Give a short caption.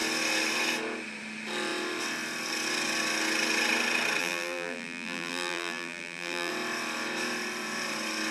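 Wood lathe running with a steady hum while a hand-held turning tool cuts the spinning wooden handle, a shaving, cutting noise that comes and goes in passes, with several short breaks as the tool is lifted.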